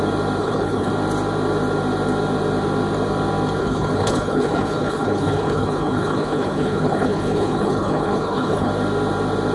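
Industrial lockstitch sewing machine's motor humming steadily, with no stitching rhythm.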